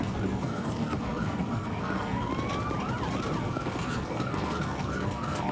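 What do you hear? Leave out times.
Police car siren on yelp.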